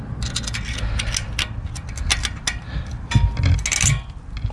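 Small metallic clicks and scrapes of a caliper-cover mounting clip being handled and hooked onto a Brembo brake caliper, with a few louder knocks about three to four seconds in.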